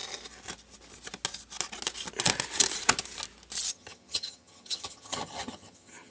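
A printed cardboard artwork card being handled and fitted into its little stand: irregular scraping and sliding of card, with small clicks and taps, busiest around the middle.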